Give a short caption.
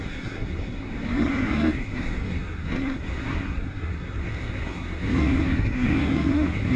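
Honda CRF450 single-cylinder four-stroke motocross engine at race pace, heard from the bike's own camera.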